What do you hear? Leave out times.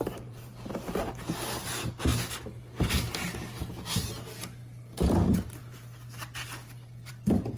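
A cardboard shipping carton and its inner boxes being opened and handled on a wooden table: irregular scrapes, rustles and knocks of cardboard flaps and boxes.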